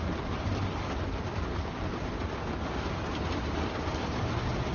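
Heavy rain on a car and its tyres running through floodwater, heard inside the cabin as a steady noise with a low rumble.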